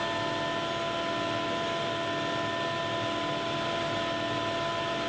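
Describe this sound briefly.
Steady electric motor whine: several fixed tones over a hiss, with a slow regular pulsing lower down.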